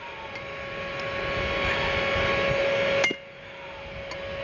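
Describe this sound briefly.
Hammer blows on a hand-held punch driving a hole through a red-hot steel bar on an anvil, each blow a sharp metallic strike.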